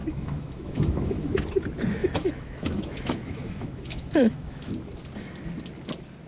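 Irregular knocks, clicks and clatter on the deck of a small fishing boat over a patter like rain or splashing water, with a short, loud falling squeal about four seconds in.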